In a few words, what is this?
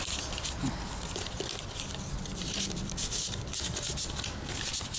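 paper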